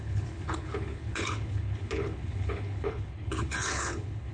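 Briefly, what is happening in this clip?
Potatoes and pumpkin leaves sizzling in an iron kadai just after a splash of water.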